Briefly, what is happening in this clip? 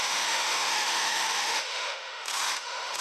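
Supercharged pulling-truck engine at full throttle as it drags a weight sled, its pitch climbing steadily through the pull.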